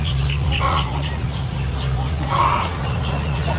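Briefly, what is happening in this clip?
Chickens clucking repeatedly in short calls, over a steady low hum, with a few sharp snips of scissors cutting razor clam tails.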